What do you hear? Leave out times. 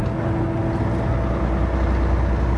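Truck's engine and road noise heard inside the cab while cruising at highway speed, a steady low drone.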